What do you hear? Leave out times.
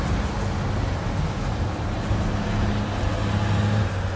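Volvo triaxle dump truck's diesel engine running while driving, heard from inside the cab over tyre and cab rumble.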